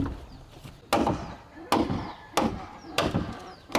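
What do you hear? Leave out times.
Machete chopping into a green bamboo pole, cutting a notch in it.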